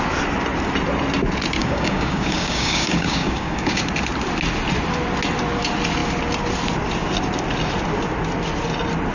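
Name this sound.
handling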